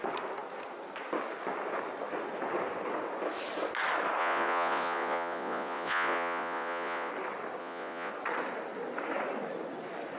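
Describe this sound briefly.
Gunfire from an armed clash: about seven single shots at irregular intervals, each trailing an echo.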